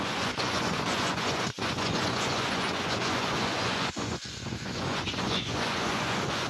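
Compressed-air blow gun hissing as it blasts air through the passages of a Honda Unicorn 150 carburettor, driving out the water left from washing it in soapy water. A steady rush of air, broken by two very short gaps a little over a second in and near four seconds in.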